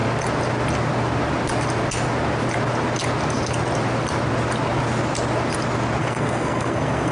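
Close-up chewing of raw yellow stingray sashimi: soft wet mouth sounds with scattered crisp clicks and crunches every second or so, over a steady low hum.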